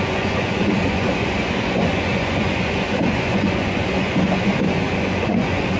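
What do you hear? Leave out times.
Steady rushing of wind and choppy sea water around a small boat, with scattered light knocks and clicks.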